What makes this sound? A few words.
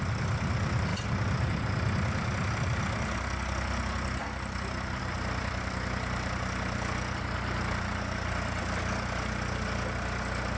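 tractor engine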